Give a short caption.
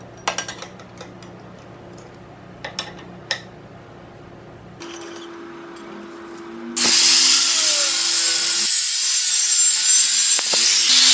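Angle grinder cutting steel.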